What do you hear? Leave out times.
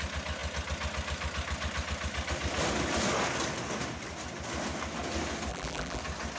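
A công nông three-wheeled farm truck's single-cylinder diesel engine chugging steadily while its dump bed tips.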